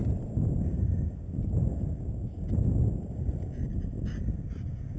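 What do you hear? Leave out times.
Footsteps crunching on loose desert rock, with wind rumbling on the microphone in uneven gusts.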